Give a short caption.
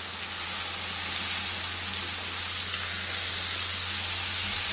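Freshly washed ponnaganti greens (dwarf copperleaf) sizzling in hot oil in a kadai while a spatula stirs them.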